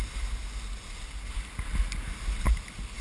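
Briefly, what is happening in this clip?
Skis sliding and scraping over soft spring snow, with wind rumbling on the microphone.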